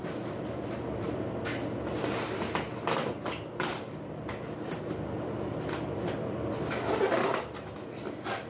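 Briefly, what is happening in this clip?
Bubble wrap crinkling and rustling as it is picked at and peeled off a packed appliance part, with irregular rubs and scrapes. A steady mechanical hum runs underneath.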